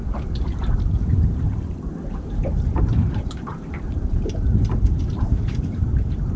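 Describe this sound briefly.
Wind rumbling on the microphone and water lapping against a small boat's hull, with scattered light clicks and knocks.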